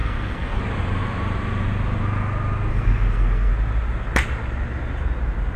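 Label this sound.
street noise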